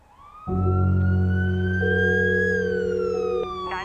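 A siren-like wail gliding slowly up in pitch and then back down, over a low steady drone that starts suddenly under a second in.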